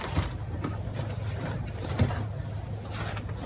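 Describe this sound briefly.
Irregular clicks, scrapes and rustles from a porcupine moving about in its plastic shelter on wood-shavings bedding, with a few sharper knocks, over a steady low hum.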